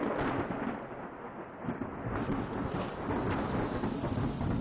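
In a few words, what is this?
thunderstorm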